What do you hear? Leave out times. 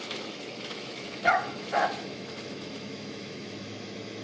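A dog barking in short single barks.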